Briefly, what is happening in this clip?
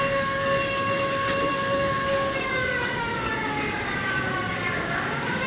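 Choir holding a high, sustained chord.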